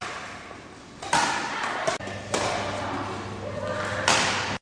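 Badminton racket smashing the shuttlecock: several sharp cracks that echo round a large sports hall, the loudest near the end, before the sound cuts off.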